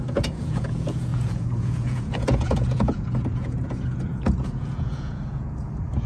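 Steady low hum of a running car, with a few sharp clicks or knocks, the loudest about two seconds in.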